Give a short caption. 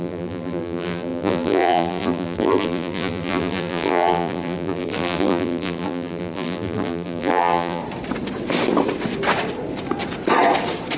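Tennis rally on a clay court.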